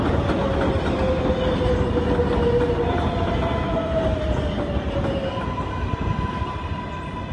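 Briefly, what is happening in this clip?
New York City subway train on an elevated steel structure, approaching and running in with heavy wheel rumble and rail clatter that builds to a loud peak.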